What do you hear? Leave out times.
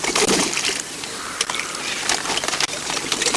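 Water slapping and sloshing against a small boat, with irregular knocks and clicks from gear being handled on board.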